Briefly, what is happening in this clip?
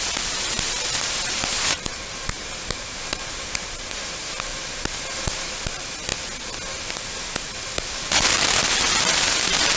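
Static hiss from an analog FPV video receiver's audio channel, recorded by the goggles' DVR.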